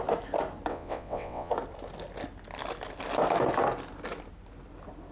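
Plastic packaging crinkling and crackling as a handheld radio is taken out of its plastic bag, a run of irregular rustles and clicks that is loudest about three and a half seconds in and stops about a second before the end.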